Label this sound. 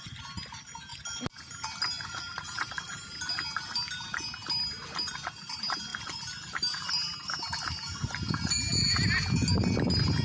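goat bell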